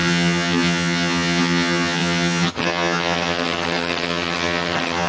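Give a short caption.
Steady rush of a flowing river's current, an even hiss without any tone.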